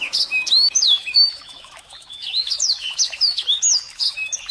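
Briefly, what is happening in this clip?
Small songbirds chirping rapidly in dense, overlapping runs of high, thin notes.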